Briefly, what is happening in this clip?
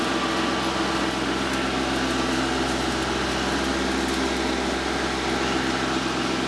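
TYM compact tractor's diesel engine running steadily under load as its front-end grapple drags a felled tree through brush.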